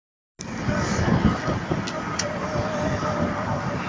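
Car driving along a road, heard from inside the moving car: a steady low engine and tyre rumble that starts about half a second in, with two light clicks about two seconds in and a faint steady whine near the end.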